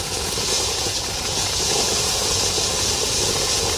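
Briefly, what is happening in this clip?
Bright Star Volcanic Meltdown cone firework fountain burning, a steady hiss as it sprays sparks.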